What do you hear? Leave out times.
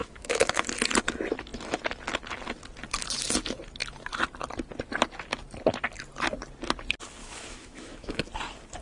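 Close-miked eating sounds: a strawberry and a pink macaron being bitten into and chewed.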